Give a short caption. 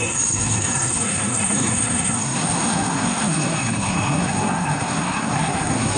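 Mil Mi-2 helicopter hovering close by: the steady beat of its main rotor under the high whine of its twin GTD-350 turboshaft engines, holding an even level.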